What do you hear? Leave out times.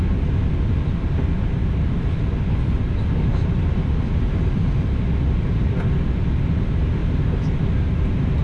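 Steady low rumble inside a jet airliner's cockpit as it taxis on idle engines.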